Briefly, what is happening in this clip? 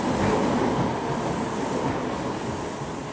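Class 313 electric train running at a deep-level tube platform, a dense steady running noise that gradually fades away.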